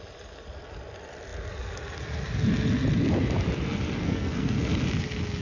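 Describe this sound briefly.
Onewheel electric board rolling along pavement.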